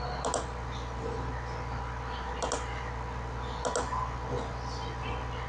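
Computer mouse clicking three times, each a quick double tick, over a faint steady hum.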